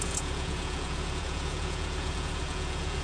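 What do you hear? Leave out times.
Off-road vehicle's engine idling steadily, heard close from the hood, with a few brief faint clicks over it.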